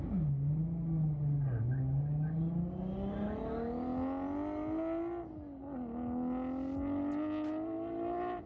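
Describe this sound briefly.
A high-performance car accelerating hard at full throttle. Its engine note climbs steadily through each gear and drops sharply at each upshift, several times.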